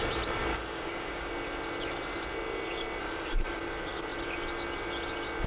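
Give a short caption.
Urawa G3 electric nail drill (e-file) running with a sanding bit, grinding old gel polish off fingernails with a scratchy rasping, over a steady motor hum.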